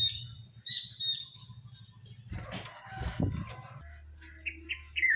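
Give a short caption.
Brown-chested jungle flycatcher calling.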